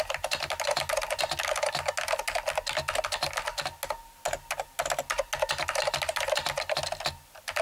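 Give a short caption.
Fast typing on a Zenith ZKB-150 keyboard with smooth, linear green Alps switches, each keystroke a sharp clack. The board's built-in solenoid-like speaker gives audio feedback with every keypress.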